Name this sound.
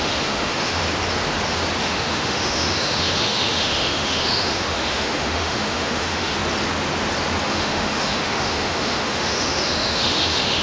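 birds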